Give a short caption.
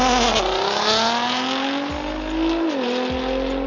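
Cars launching off a drag strip start line and accelerating away hard.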